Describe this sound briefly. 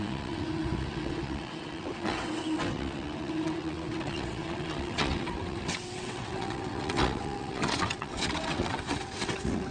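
Diesel engine of a Pak-Mor rear loader garbage truck idling.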